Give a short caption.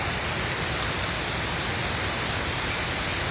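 Steady high-pitched chorus of insects, a continuous shrill hiss.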